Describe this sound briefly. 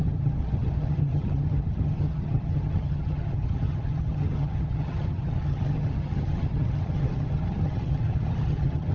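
Steady low rumble of a slowly moving vehicle, with wind noise on the microphone, unchanging throughout.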